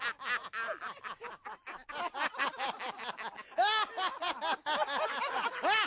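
A man laughing hard in quick repeated ha-ha's, with louder, higher whoops about three and a half seconds in and again near the end.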